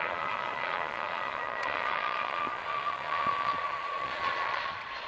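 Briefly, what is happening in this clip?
Twin jet engines of an Airbus A320-family airliner on final approach and landing.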